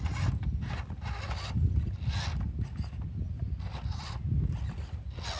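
WPL RC crawler's small electric motor and gearbox whirring in short, irregular throttle bursts as it crawls over rock, over a steady low rumble.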